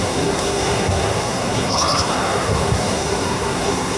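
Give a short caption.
Sheep bleating.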